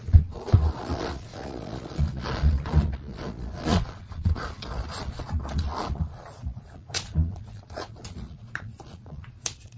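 Fila Disruptor trainers being put on and laced up: soft rustling as the laces are pulled through the eyelets and tightened, with scattered small clicks and taps as the shoes are handled on a wooden floor, busier at first and sparser later.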